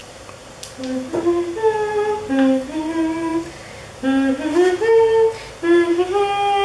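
A girl humming a tune with her mouth closed: three short phrases of held notes stepping up and down, after a brief noisy sound at the very start.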